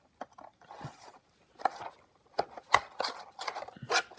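Cardboard boxes of pistol cartridges being handled and opened by hand: a scattered series of light clicks, taps and scrapes, the sharpest ones past the middle.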